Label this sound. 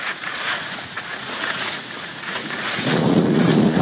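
wind noise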